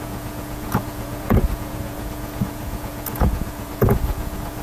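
Scattered clicks of a computer mouse and keyboard, four in all, the second the loudest, over a faint steady hum.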